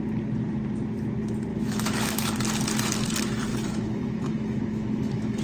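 Shredded lettuce rustling and crinkling as it is handled and spread over tostadas, for about two seconds starting a little past one and a half seconds in, over a steady low hum.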